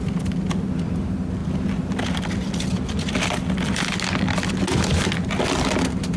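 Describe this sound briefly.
Newspaper gift wrap and plastic mesh ribbon crinkling and rustling as they are handled, in scattered bursts with quieter gaps between.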